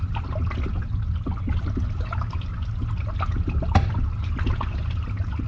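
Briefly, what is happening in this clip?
Water trickling and gurgling as it drains through a pipe, over a steady low rumble.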